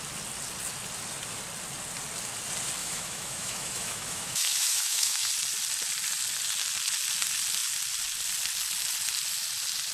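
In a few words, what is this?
frying food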